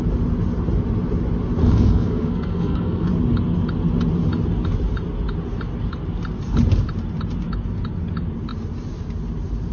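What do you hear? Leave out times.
Road noise inside a moving car's cabin: a steady low rumble of engine and tyres, with a few brief louder thumps.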